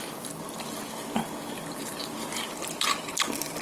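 Biting and chewing crispy fried chicken wings: faint chewing, then a few sharp crunches about three seconds in.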